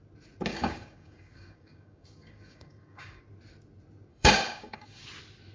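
Metal spatula knocking and scraping against a frying pan and a plate as stir-fry is served, with two loud clatters, the louder about four seconds in, and a few light clicks between.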